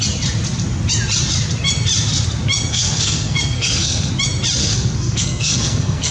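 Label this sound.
animal calls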